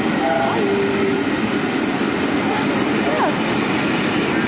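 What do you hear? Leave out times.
A train of passenger coaches rolling past close by, with the steady noise of wheels on rails.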